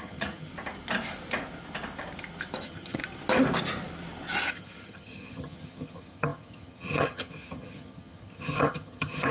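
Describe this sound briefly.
Kitchen knife slicing garlic cloves and a carrot on a wooden cutting board.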